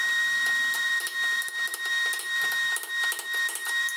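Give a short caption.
A steady humming tone.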